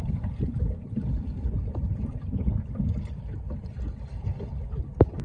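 Wind rumbling on the microphone aboard a small boat on a river, with one sharp knock about five seconds in.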